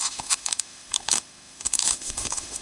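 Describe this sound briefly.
Stiff plastic blister packaging being handled and crinkled, with irregular crunching and sharp clicks and knocks.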